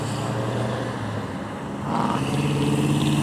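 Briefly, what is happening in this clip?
Cars and trucks driving past on a street, their engines and exhausts running steadily.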